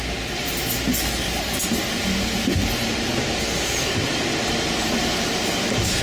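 Steady hum of a passenger rail car's interior, with a few light knocks and clunks; the loudest knock comes near the end.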